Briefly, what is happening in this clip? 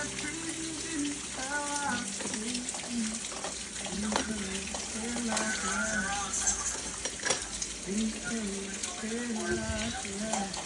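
Rain falling steadily outside an open window, a soft even patter, with a faint voice in the background. A few light clicks come from a casement window's crank handle being turned by hand.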